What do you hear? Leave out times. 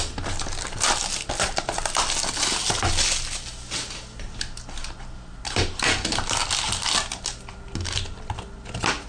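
Plastic wrapping crinkling and tearing as a sealed box of hockey trading cards is opened by hand, with cardboard rustles and small knocks.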